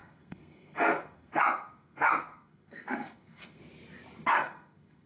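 A small shih tzu barking, about seven short sharp barks spaced unevenly; the one about three seconds in and the one just after it are softer than the others.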